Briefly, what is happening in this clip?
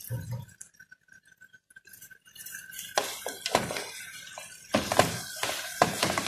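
A utensil clinking and scraping against a pan as okra is stirred while it sautés with garlic.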